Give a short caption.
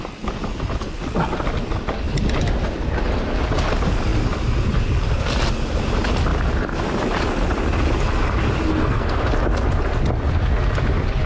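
Wind buffeting the camera microphone and tyres rumbling over a dirt trail as an e-mountain bike rides downhill fast, with scattered knocks and rattles from bumps.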